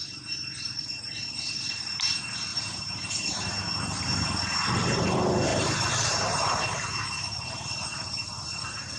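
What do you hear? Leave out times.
Insects buzzing steadily at two high pitches.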